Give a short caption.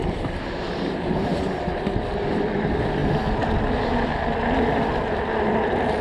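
Steady wind rush on the microphone and tyre rumble from a moving electric bike, an even noise with no distinct events.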